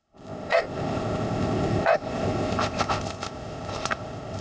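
A black-and-white collie-type sheepdog barking twice, about a second and a half apart, over steady outdoor wind noise that starts about half a second in.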